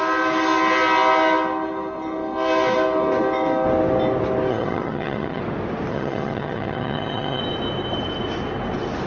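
Diesel locomotive's multi-note air horn sounding two long blasts, the second fading out about four and a half seconds in. A steady low rumble of the approaching train follows.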